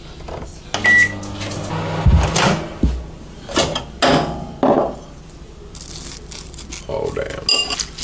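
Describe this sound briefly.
A spoon clicks against a ceramic bowl while stirring batter.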